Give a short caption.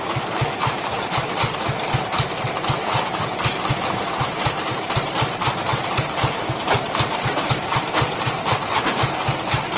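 The engine driving a band sawmill, running steadily without cutting.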